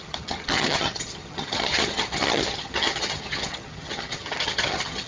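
A plastic bag of model kit sprues crinkling and rustling as it is handled and drawn out of a cardboard kit box, in irregular bursts, the loudest about half a second in.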